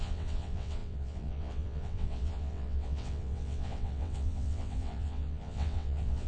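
Lion all-electric school bus rolling slowly over gravel: a steady low rumble from tyres and suspension, with frequent rattles and knocks from the body, and no engine note beyond a faint steady hum.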